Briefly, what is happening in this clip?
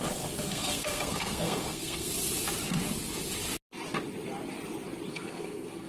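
A long metal ladle stirring thick fish curry masala in a large aluminium pot over a fire: the masala sizzles steadily while the ladle scrapes and knocks against the pot in irregular clicks.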